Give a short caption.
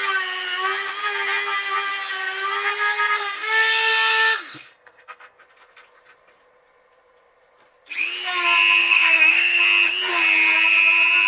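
Electric drill whining at speed as it spins a dowel charged with polishing compound in the groove of an aluminium die half, polishing it smooth.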